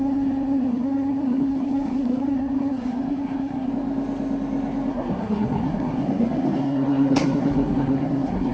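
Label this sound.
engine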